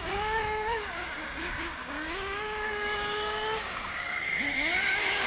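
Radio-controlled model car's motor running at speed, its pitch falling and rising as the car slows for turns and accelerates, growing louder near the end as the car comes close.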